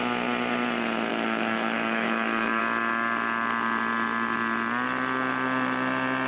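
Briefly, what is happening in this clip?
Evolution .46 glow two-stroke engine on an RC airplane running on the ground, its pitch falling and rising with several throttle changes.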